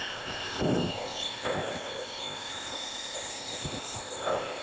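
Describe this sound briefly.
WW-class 4-6-4 steam tank locomotive approaching with low, uneven exhaust chuffs.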